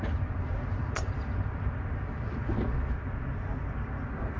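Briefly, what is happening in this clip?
Golf club striking balls off a driving-range mat.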